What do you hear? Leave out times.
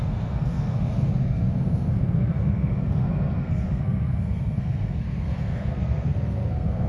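Jet engine roar of an Airbus A319-115's CFM56 turbofans at takeoff thrust: a deep, steady rumble as the airliner lifts off and climbs away.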